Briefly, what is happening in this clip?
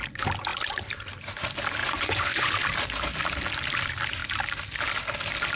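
Hands sloshing and squeezing lumps of wet white sand in a basin of water, the crumbling sand trickling and splashing back into the water, with a few brief breaks.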